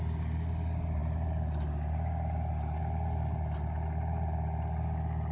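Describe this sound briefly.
Compact tracked excavator's engine running steadily while it digs.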